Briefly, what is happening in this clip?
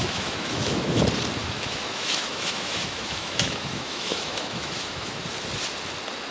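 Crunching and rustling through dry fallen leaves and brush as people walk, with irregular crackles and wind buffeting the camcorder microphone.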